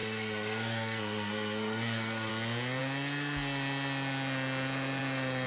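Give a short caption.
Hilti two-stroke gas cut-off saw running at high revs while its abrasive disc cuts through a steel railroad rail.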